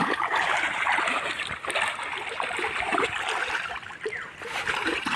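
Water sloshing and splashing around feet as people wade through a shallow, muddy stream: a steady watery wash with small irregular splashes.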